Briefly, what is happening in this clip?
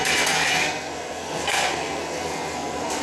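Rollforming line for steel drywall profiles running: a steady mechanical drone.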